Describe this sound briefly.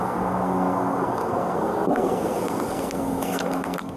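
A swamp wallaby's paws and muzzle knocking and tapping against the glass of its enclosure.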